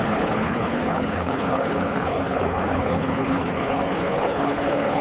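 Diesel garden pulling tractor engine running hard under load as it drags a weight sled down the track. Its note holds steady, then rises a little about four and a half seconds in.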